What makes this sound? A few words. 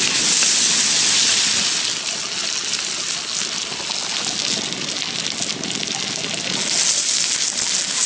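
frying food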